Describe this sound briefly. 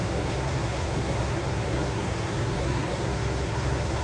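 Mini paddy huller running at a steady speed, driven by its small petrol-LPG combo engine: a loud, even engine drone with a constant hum from the milling rotor.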